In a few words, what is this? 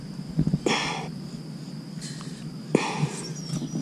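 insect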